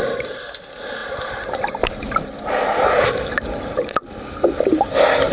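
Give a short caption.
A scrub pad rubbing a sailboat's hull underwater, heard through the water.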